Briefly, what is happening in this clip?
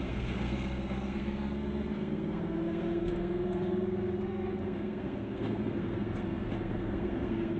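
Car engine and tyre noise heard from inside a moving car's cabin, the engine note rising and falling with speed and gear changes.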